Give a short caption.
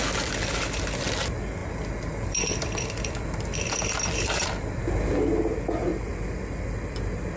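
Rice and yogurt soup being stirred in a pot with a wooden spoon.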